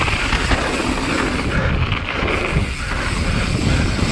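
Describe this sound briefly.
Wind rushing over an action camera's microphone, over the rumble and rattle of a mountain bike rolling fast on a gravel and dirt trail. Steady in level, with constant small knocks from the rough surface.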